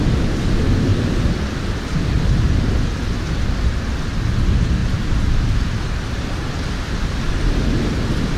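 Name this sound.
thunderstorm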